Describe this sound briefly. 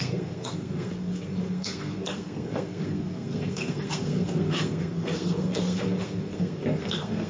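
Close-miked eating: chewing with wet mouth and lip smacks and squelches of fingers in thick butter paneer gravy, an irregular string of sharp wet clicks over a faint steady low hum.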